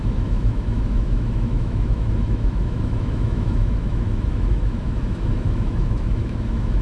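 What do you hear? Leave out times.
Car driving up a mountain road: a steady low rumble of engine and road noise.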